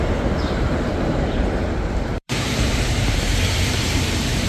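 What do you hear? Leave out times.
City street ambience of traffic with a strong low rumble, broken by two abrupt cuts.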